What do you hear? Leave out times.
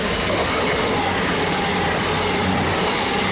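Passenger express train passing at speed.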